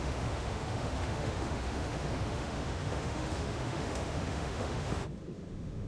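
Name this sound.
thunderstorm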